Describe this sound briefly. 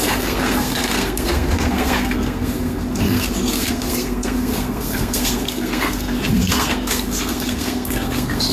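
Hand-eating sounds: fingers squishing rice and curry on a steel plate, with wet chewing and mouth clicks, over a steady low hum.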